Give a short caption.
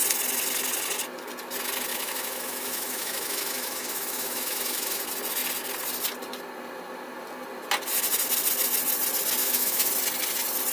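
Abrasive block scrubbed back and forth over the oiled steel plate of an old hand saw, a steady rasping hiss.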